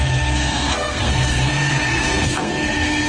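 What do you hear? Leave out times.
Multi-function CNC panel drilling and milling machine cutting into a melamine-faced board.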